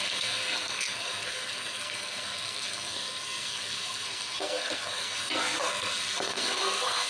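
Raw cauliflower florets and potato pieces sizzling in hot oil in a metal pan, just added. Around four and a half to five and a half seconds in, a metal spatula scrapes and knocks against the pan several times as the vegetables are stirred.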